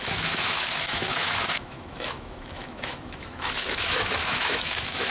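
Plastic-gloved hands tossing and squeezing chili-coated radish cubes for kkakdugi in a steel mixing bowl: a wet crunching and crinkling that stops abruptly about two seconds in. Fainter rustling of the gloves comes back near the end.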